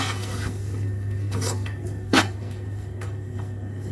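Steel slotted spoon scraping and stirring a dry grated coconut and nut mixture in a steel karahi, in repeated rasping strokes, with one sharp metal clink about two seconds in. A steady low hum runs underneath.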